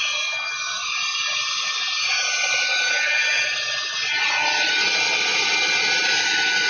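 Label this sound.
craft dryer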